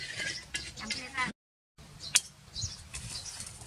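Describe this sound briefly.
Metal spatula clinking and stirring in a wok.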